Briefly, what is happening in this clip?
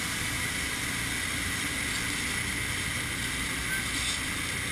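Steady drone of a Douglas DC-3's twin radial engines, heard from inside the fuselage.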